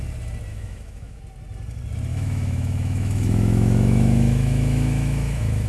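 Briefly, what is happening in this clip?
Motorcycle engine heard from the rider's seat while riding up a mountain road.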